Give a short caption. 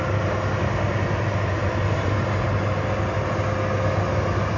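Rice combine harvester running steadily, a loud continuous engine drone with a steady tone held through it.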